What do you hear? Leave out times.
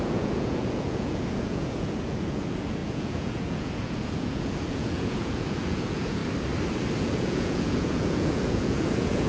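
Ocean surf.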